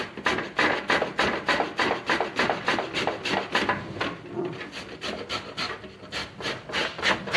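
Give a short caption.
Green papaya, skin on, being grated on a stainless-steel box grater.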